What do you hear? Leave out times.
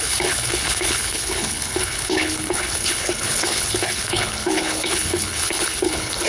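A wooden spatula stirring and scraping shallots and chillies frying in oil in a steel kadai: a steady sizzle with frequent knocks against the metal, some of which make the pan ring.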